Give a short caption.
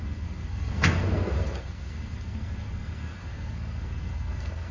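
Ford Raptor pickup engine running steadily under load as it pulls on a chain hooked around a tree stump that will not budge. Three sharp clanks as the chain jerks.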